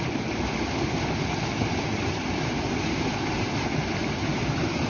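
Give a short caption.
Small waterfall on a rocky stream: water pouring over a low rock ledge and rushing between stones in a steady rush.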